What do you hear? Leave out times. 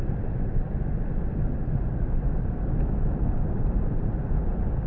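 Steady road and engine noise of a car driving on a paved highway, heard from inside the cabin, heaviest in the low end and unbroken throughout.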